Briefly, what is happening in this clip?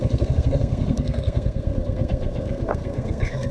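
Royal Enfield Classic 350's single-cylinder engine idling, with a steady, even low beat.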